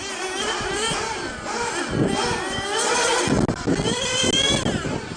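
Small nitro glow engines of 1/8-scale RC GT cars running on track, their high-pitched whine rising and falling as the cars accelerate and brake through the corners. More than one engine is heard at once, loudest through the middle of the clip.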